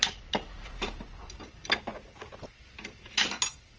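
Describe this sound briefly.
Irregular metallic clicks and clinks of a socket wrench on a long extension working loose the 8 mm bolts of a scooter's CVT cover.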